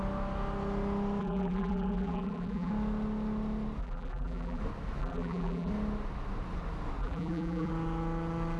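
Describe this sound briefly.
Car engine heard from inside the cabin.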